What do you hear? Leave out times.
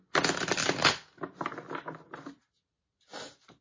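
A deck of tarot cards shuffled by hand, the cards riffling and slapping in several short bursts with pauses between.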